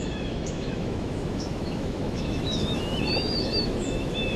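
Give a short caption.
Several songbirds chirping and trilling in a forest, many short calls overlapping, over a steady low rushing background.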